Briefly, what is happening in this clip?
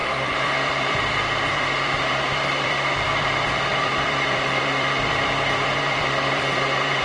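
Royal Metal 8200 metal upright vacuum cleaner running steadily, its motor giving an even whine that holds one pitch.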